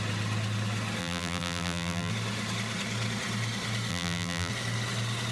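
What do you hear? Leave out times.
An engine running steadily, its low hum slowly rising in pitch.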